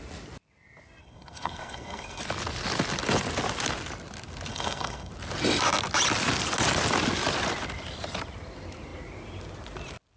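Broccoli plant leaves rustling as side-shoot stems are picked by hand, with a few crisp snaps. The loudest is a sharp crack about two-thirds of the way through.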